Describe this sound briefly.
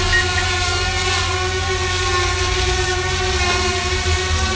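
Small quadcopter drone flying overhead: a steady whine of several pitches from its propellers, wavering slightly in pitch as it manoeuvres.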